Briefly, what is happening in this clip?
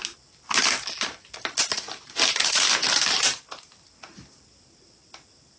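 Plastic blind-box wrapping crinkling and crumpling in the hands as it is opened and a small vinyl figure is unwrapped.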